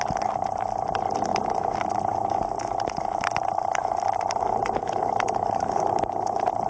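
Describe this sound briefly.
Underwater ambience picked up by a submerged camera: a steady muffled hum with many scattered faint clicks and crackles.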